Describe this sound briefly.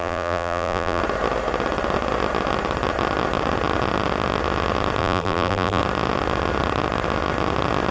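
CNC-converted metal lathe running, its tool cutting a spinning workpiece with a rough, louder cutting noise over the steady machine hum and whine.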